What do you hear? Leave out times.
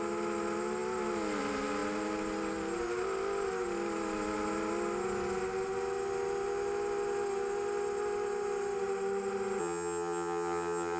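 ZMR250 quadcopter's brushless motors and propellers whining in flight, as heard from the onboard camera.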